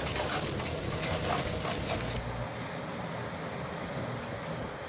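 Blue Diamond tracked remote-controlled mulcher running and shredding brush: dense engine noise mixed with crackling debris. About two seconds in it cuts off abruptly to a duller, steadier machine sound of a skid steer clearing brush.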